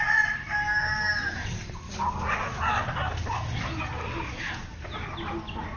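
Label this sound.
chicken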